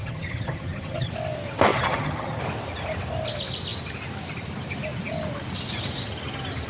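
Distant sharp bangs from farmers scaring wild Sumatran elephants off the plantations: one loud crack about two seconds in and a fainter one near the end. A steady high insect drone and bird calls carry on underneath.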